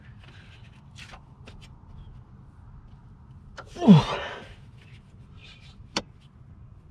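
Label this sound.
grunt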